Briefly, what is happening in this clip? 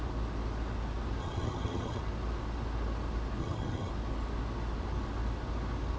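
Steady low outdoor background rumble.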